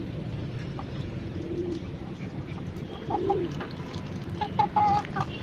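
Backyard poultry making soft, low cooing calls every second or so, with a few short, higher clucks about five seconds in.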